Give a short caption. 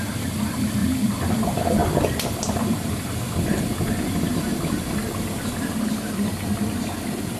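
Hotpoint Ultima WT960G washing machine taking in water for its wool cycle: a steady rush of water filling the drum.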